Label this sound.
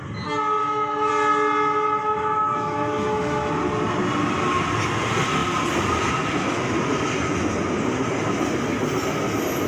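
train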